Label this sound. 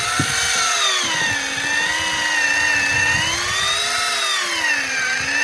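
electric fishing reel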